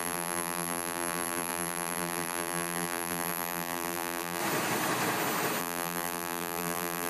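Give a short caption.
Model gas turbine running at speed: a loud, steady jet roar with a high-pitched whine on top.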